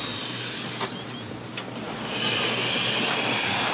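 Soft rustling of bedsheets and blankets as a person rolls over in bed, growing louder from about halfway through, with one small click about a second in.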